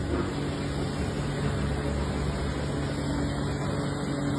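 Pressure washer spraying water against the metal rear doors of a box truck: a steady hiss of spray over the pump's steady hum.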